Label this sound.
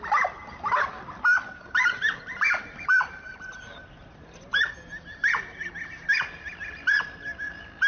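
dog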